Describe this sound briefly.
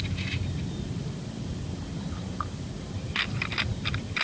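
Close handling noise: a run of clicks, rattles and light metallic clinks as the camera and scale are fumbled with.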